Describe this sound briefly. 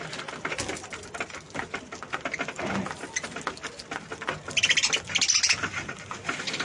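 Budgerigars giving scattered short chirps and chatter.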